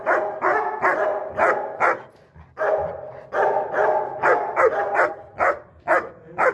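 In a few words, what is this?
dog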